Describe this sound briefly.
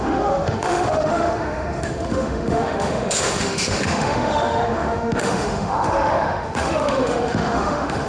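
Badminton rackets hitting a shuttlecock in a rally, with footsteps on a wooden sports floor.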